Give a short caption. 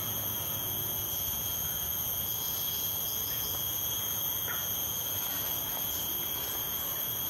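Tropical insect chorus: a steady, high-pitched drone at several pitches at once, with a low rumble underneath and a few faint short chirps.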